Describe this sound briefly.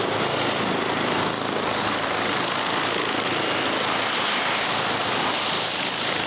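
Aircraft turbine engines running steadily on the apron: a constant loud roar with a whine above it and no pauses.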